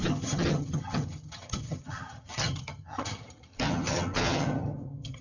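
Black plastic drain tee being wrenched and knocked loose from the overhead drain piping: a run of loud hollow knocks and thumps of plastic against pipe, with the loudest cluster about four seconds in, then fading.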